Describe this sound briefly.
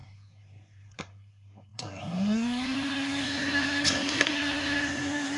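Henry Hoover vacuum cleaner's motor winding down, with a few sharp clicks.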